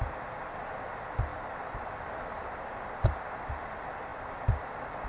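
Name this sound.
thump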